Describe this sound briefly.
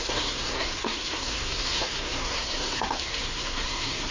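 Oil sizzling and crackling steadily in a wok as pork neck deep-fries, with a few short sharp knocks from kitchen utensils.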